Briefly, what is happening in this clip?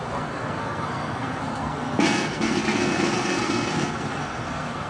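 Steady outdoor background noise.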